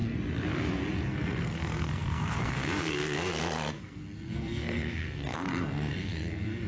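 Motocross dirt bike engines running, with the pitch rising and falling as they rev; the sound drops and changes abruptly about three and a half seconds in.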